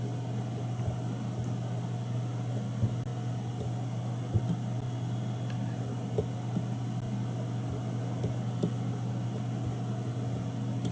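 Steady low machine hum with a few faint, scattered clicks.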